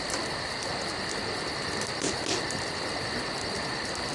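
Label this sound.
insects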